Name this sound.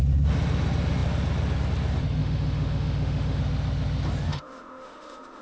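truck engine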